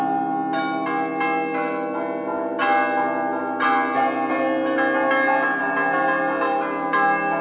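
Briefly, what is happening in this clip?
A peal of five church bells tuned in C, swung on wooden headstocks and rung by hand. The strikes come in quick, overlapping succession, each ringing on under the next, so the bells clang continuously.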